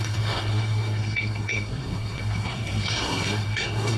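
Close-up mouth sounds of biting into and chewing sauce-coated fried chicken: wet crunching with small crackles and a few sharp clicks, the loudest about one and a half seconds in and again near the end, over a steady low hum.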